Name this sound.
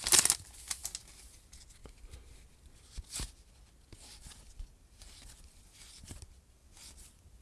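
foil wrapper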